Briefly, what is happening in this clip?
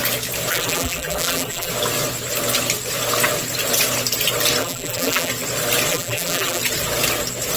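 Electrolux top-load washing machine agitating a load of bed sheets in water on turbo agitation: rhythmic sloshing and splashing over a steady low motor hum.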